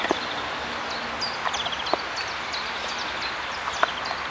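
Outdoor background with small birds chirping repeatedly, and a few short, sharp clicks, the loudest about a quarter of a second in and again about four seconds in.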